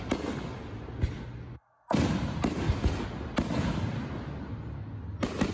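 Aerial firework shells bursting in quick succession during a finale: sharp bangs, often two close together, over a continuous noisy wash of reports. The sound cuts out abruptly for a moment just after one and a half seconds in, then resumes.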